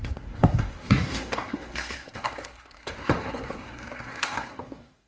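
Irregular footsteps, clothing rustle and knocks from a handheld camera being carried and bumped against furniture, with the sound cutting out for a moment about four and a half seconds in.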